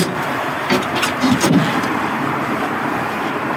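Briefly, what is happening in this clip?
Sharp clicks and knocks from campervan kitchen fittings being handled, over a steady hiss.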